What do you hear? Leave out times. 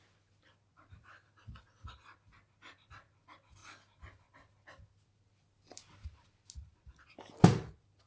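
Samoyed panting in quick puffs while moving about.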